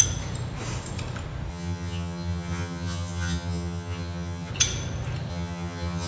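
Stainless-steel chopsticks clinking and scraping against a ceramic rice bowl during eating: a few light, separate clicks, the sharpest about four and a half seconds in, over a steady low hum.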